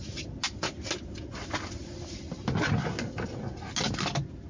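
Camp cooking sounds: scattered sharp clicks and a few heavier knocks over a steady low rumble, with the loudest knocks about three seconds and four seconds in.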